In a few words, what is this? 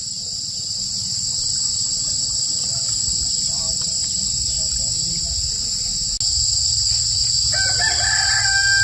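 rooster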